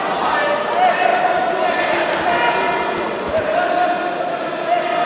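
Voices calling out and shouting in drawn-out cries, echoing around a large sports hall, with scattered light thuds.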